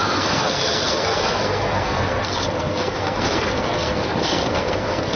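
Steady low background hum, with a few faint rustles and ticks of an elastic lace being pulled through leather boot eyelets.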